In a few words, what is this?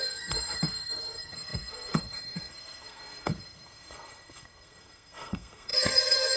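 bell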